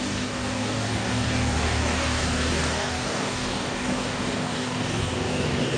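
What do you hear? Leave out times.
Small aquarium water pump humming steadily with water running and splashing through the connected tanks.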